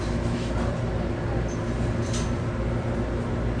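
Steady low hum inside an ET127 series electric train standing still, from its onboard equipment and air conditioning, with a few faint clicks.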